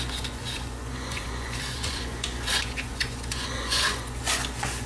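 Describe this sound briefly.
Scattered light clicks and taps of a CD player's plastic tray-loading mechanism being handled while a new rubber drive belt is fitted over the motor pulley, over a steady low hum.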